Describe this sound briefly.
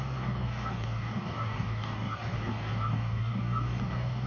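Heavy rain beating steadily on a car's roof and windscreen, heard from inside the cabin over the car's steady low engine hum.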